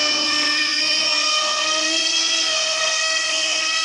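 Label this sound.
router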